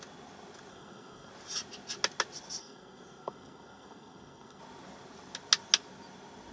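Sharp clicks of the Audi A3's cabin control buttons as the instrument-cluster menu is scrolled: a quick cluster of clicks, a single one, then two more, in a quiet cabin with the engine off. Right at the end the 2.0 TDI engine starts and a low steady hum comes in.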